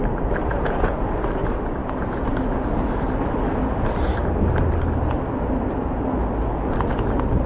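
Steady rumble and wind noise of a Segway Ninebot Max electric scooter rolling over a concrete sidewalk, with scattered small clicks and rattles as it crosses the pavement joints.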